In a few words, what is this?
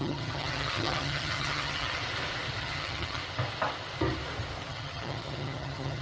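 frying food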